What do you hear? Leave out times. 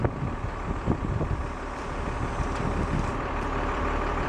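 The truck's Cummins 5.9 L six-cylinder turbo diesel runs steadily, driving the hydraulic auger of the Willmar fertilizer tender bed, with a few knocks now and then.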